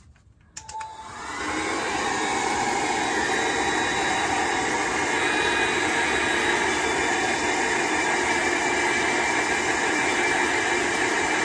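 Revlon hair dryer brush with its brush head taken off, used as a blower: switched on with a click about half a second in, it rises to a steady rushing blow that holds.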